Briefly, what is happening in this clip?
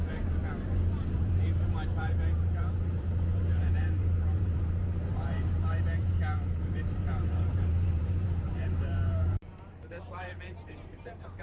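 Passenger train running, heard from inside a carriage with open windows.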